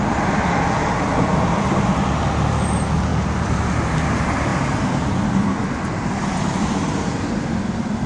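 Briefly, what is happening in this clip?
Road traffic on a city street: motor vehicles running and driving past, a steady low engine hum under tyre and road noise.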